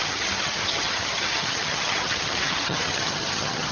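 Steady hiss of running water, with one soft thump about three seconds in.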